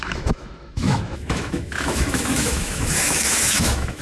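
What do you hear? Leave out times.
Keys jangling and an apartment door being unlocked and opened, with scattered clicks and knocks as a bicycle is wheeled through the doorway.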